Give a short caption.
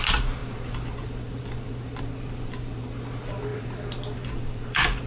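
Computer keyboard typing in several short bursts of rapid keystrokes.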